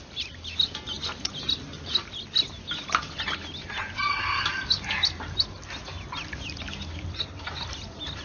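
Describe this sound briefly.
A brood of ducklings peeping continuously in short, high chirps.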